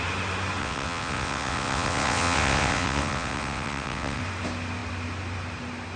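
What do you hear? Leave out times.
A red diesel locomotive pulls a train of passenger coaches out of the station past the listener.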